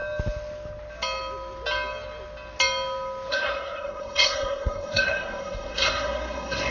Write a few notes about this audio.
A short recording of The Bells of St. Peters Church in Langwathby. Recorded using the internal microphones of the Zoom h1. These bells are rarely played. The sound of passing cars and people shuffling can also be heard.